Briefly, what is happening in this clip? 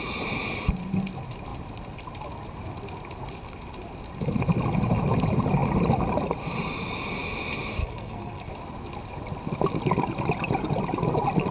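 Scuba regulator breathing of the diver carrying the camera.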